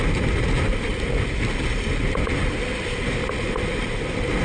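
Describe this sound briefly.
Gale-force wind buffeting the microphone and breaking seas rushing past the hull of a Contessa 32 sailboat running dead downwind in a force 7 gale, surging and easing with the waves. Scattered sharp clicks and knocks cut through now and then.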